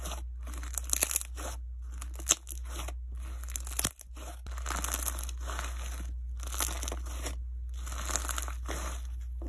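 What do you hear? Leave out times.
Jelly slime with melamine-sponge chunks being squeezed and kneaded by hand. The sponge pieces crunch and crackle in irregular bursts, with short pauses between squeezes.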